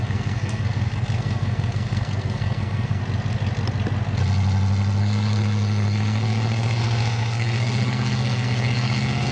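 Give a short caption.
Off-road truck engine running and revving, its pitch rising and falling as the throttle is worked.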